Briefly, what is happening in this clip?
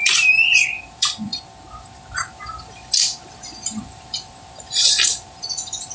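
Green mango being eaten close to the microphone: sharp crunching bites into the firm fruit and wet smacking chews, in irregular bursts.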